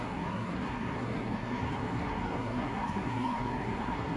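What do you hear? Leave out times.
Steady machinery drone on a cargo ship's deck, with a constant low hum and a fainter higher hum running through it.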